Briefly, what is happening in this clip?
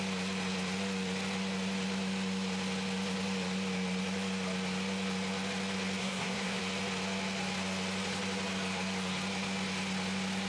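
Dallara SF14 Super Formula car's Toyota 2.0-litre turbocharged four-cylinder engine running steadily during its warm-up. The sound is loud and even throughout, with no revving.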